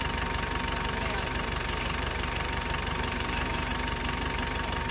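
Tube-frame off-road buggy's engine idling steadily, with an even, rapid low pulse.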